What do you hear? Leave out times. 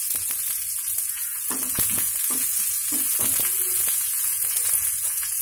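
Oil sizzling steadily in a nonstick frying pan as chana dal, urad dal and green chillies fry for a tempering. A wooden spatula stirs and scrapes the pan now and then with light clicks.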